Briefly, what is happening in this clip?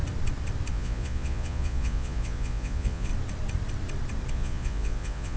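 A clock ticking steadily, with even, regular ticks over a low rumble.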